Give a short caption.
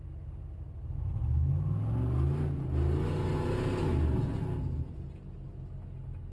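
Off-road vehicle engines revving hard in two long spells, the pitch climbing and falling as they work up a rocky slope, with an engine idling steadily in between.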